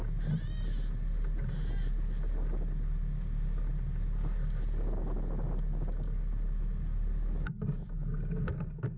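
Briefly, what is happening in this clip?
Sport-fishing boat's engine running steadily while trolling.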